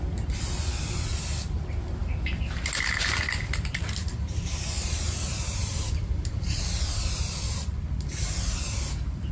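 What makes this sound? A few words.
spray paint can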